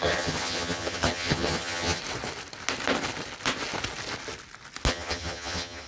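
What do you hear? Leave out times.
Plastic bubble wrap being handled and crinkled.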